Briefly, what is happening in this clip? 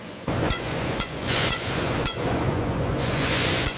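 Hammer striking metal.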